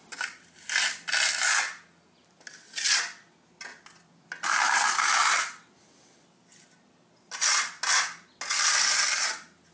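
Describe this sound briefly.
Steel trowel scraping across a concrete pool wall as hydraulic cement is spread and smoothed over crack-repair staples: many short scrapes in quick succession.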